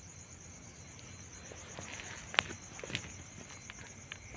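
Crickets chirping steadily and faintly, a fast even pulsing, with a few short clicks and knocks from footsteps or handling, the sharpest about halfway through.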